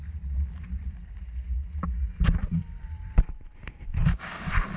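Hobie Tandem Island sail trimaran under way: water slapping and splashing against the hulls while wind buffets the microphone, with a few sharp knocks about halfway through and a hissing burst of spray near the end.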